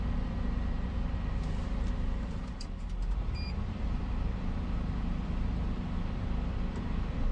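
Volvo EC220 excavator's diesel engine running steadily with its hydraulics, heard from inside the cab. A few faint clicks and a short high beep come about two and a half to three and a half seconds in.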